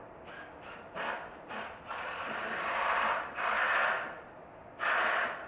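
A series of rough scraping strokes, short at first, then longer and louder, with a last strong one about five seconds in.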